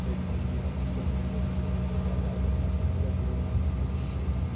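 Cabin noise inside a CRJ900 regional jet on the ground: a steady low rumble from the rear-mounted jet engines and air systems, with a faint steady higher hum over it.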